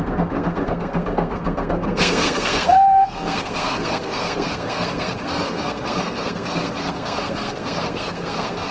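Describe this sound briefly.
Mariloo, a 12.25-inch gauge steam locomotive, running with steady rapid exhaust beats and hissing steam.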